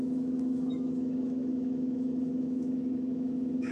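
Bus engine's air compressor running with a loud, steady droning hum, heard from inside the bus. A brief hiss comes near the end.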